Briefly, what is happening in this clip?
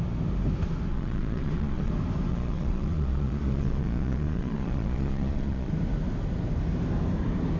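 Steady engine and road noise of a vehicle driving across soft sand on deflated tyres, heard from inside the cabin.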